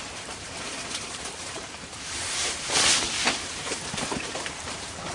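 Raccoons feeding on a wooden deck: soft chewing and scattered small clicks over a steady hiss, with a brief louder hiss about two and a half seconds in.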